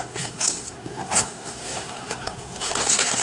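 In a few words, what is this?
book pages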